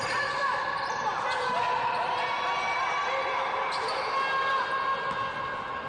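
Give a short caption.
A basketball being dribbled and bounced on a hardwood court during live play, irregular knocks throughout. Players and coaches call out over it, and the sound echoes in a large hall.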